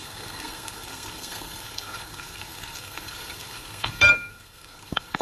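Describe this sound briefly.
Chayote strips and ground pork frying in tomato sauce in a metal pan, with a steady sizzle.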